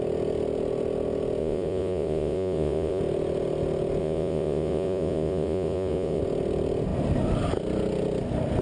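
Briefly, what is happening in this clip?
Rental go-kart engine heard from on board, running hard at a fairly steady pitch that dips a few times as the kart slows for corners and climbs back as it accelerates. There are a couple of brief rough bursts of noise along the way.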